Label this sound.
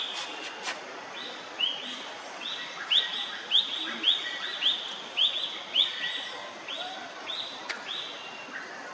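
bird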